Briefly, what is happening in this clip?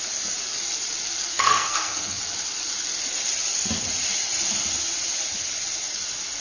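Chopped tomatoes and spices frying in hot oil in a pot, a steady sizzle. A slotted spatula stirs through them, with a few light knocks against the pot.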